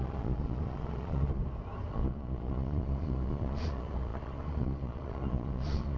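Kawasaki Versys 650 parallel-twin engine running steadily under road and tyre noise as the motorcycle rides over a broken, rough road, with a few sharp knocks about two, three and a half and five and a half seconds in.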